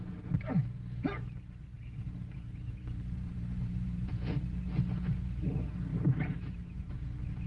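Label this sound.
animal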